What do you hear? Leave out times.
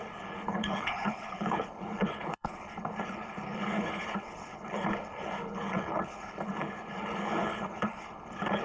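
Sewer inspection camera's push cable being pulled back and wound onto its reel: a steady mechanical rattle with irregular sharp clicks and knocks throughout.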